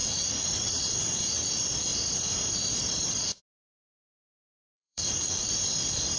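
Crickets chirring steadily, cut to dead silence for about a second and a half midway, then resuming.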